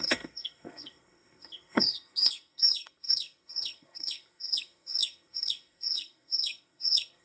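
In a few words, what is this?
chick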